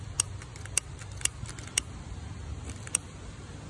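Trigger of a long-nosed grill lighter clicking, about five sharp clicks roughly every half second with a longer pause before the last, as it is held to a firework fuse to light it.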